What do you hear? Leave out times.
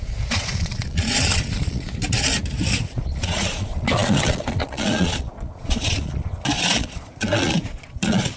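Hand concreting: a shovel and trowel scraping and crunching through gravel and wet concrete mix, in a run of irregular strokes, some sharper than others.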